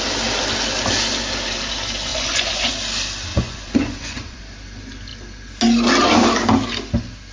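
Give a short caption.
Cooking sounds at a pan.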